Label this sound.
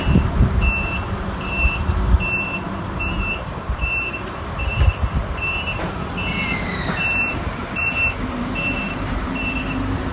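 reversing alarm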